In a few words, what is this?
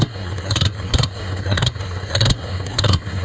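tractor engine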